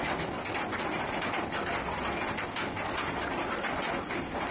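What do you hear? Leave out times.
Close-up eating sounds: chewing and lip smacks, and fingers squeezing and mixing cooked rice and curry on a banana leaf. It comes as a steady stream of small wet clicks and smacks.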